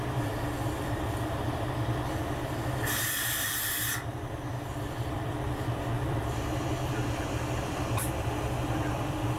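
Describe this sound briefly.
Triple-mix glassblowing torch running with a steady hissing rush over a low hum.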